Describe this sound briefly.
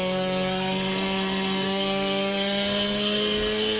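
Race car engine heard from inside the cockpit, running steadily at high revs.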